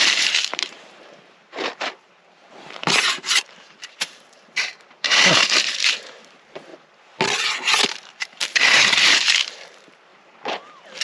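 A digging tool scraping and breaking into gravelly ground and schist bedrock, in about five short strokes of a second or less, a second or two apart, while a metal detector target is dug out.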